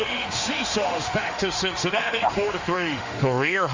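A TV broadcast announcer calling a home run over the steady noise of a ballpark crowd, quieter than the voice-over around it.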